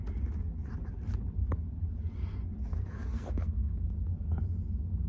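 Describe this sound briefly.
Handling noise from a hand-held phone camera being moved around.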